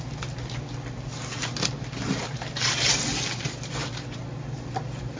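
Rustling and tearing as a cardboard gift box is opened by hand, with scattered small crackles and one longer rip about three seconds in.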